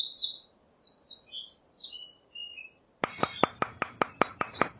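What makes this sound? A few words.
hammer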